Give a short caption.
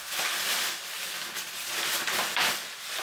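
Thin nylon raincoat fabric rustling and crinkling as it is handled and spread out by hand.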